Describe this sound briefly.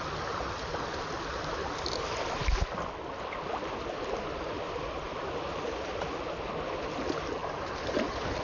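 Shallow creek water flowing over stones, a steady rushing ripple.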